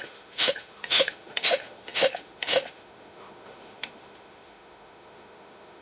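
Hand-operated Mityvac vacuum brake bleeder being pumped: six quick strokes, about two a second, then it stops. It is drawing brake fluid and air bubbles out through the motorcycle's rear caliper bleed nipple.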